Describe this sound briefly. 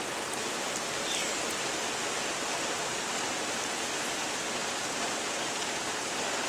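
Steady rain falling, an even hiss of water with no break.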